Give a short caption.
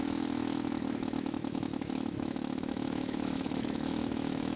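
Small motor scooter engine running steadily under way.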